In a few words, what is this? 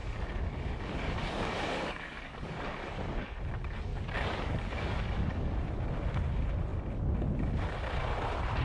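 skiing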